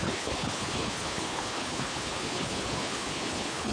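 The flooded Mississippi River pouring through a dam's gates and churning in whitewater below: a loud, steady rush of water from the river at very high flow.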